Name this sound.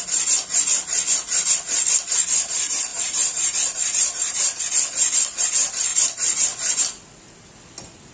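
knife sharpening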